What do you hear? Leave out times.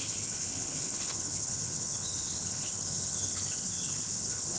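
Cicada chorus: a steady, high-pitched insect drone that holds at one level throughout, with a few brief clicks over it.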